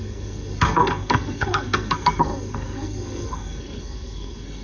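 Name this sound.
knocks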